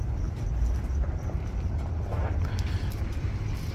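Outdoor wind rumbling on the microphone: an uneven, steady low rumble with no distinct events.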